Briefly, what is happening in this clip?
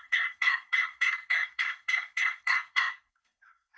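Turkey call imitating a hen.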